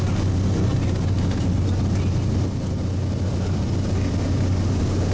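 Skydiving jump plane's propeller engine running steadily: a constant low drone over a wash of engine and air noise.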